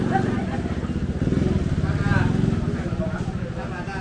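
A small motorcycle engine running close by, growing louder in the middle and easing off toward the end, with people's voices around it.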